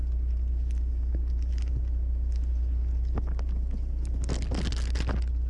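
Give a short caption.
Steady low drone of a fishing boat's engine.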